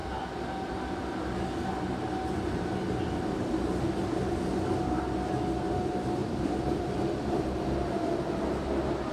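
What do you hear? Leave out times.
Berlin U-Bahn G1/1E train running through a tunnel, heard from inside the car.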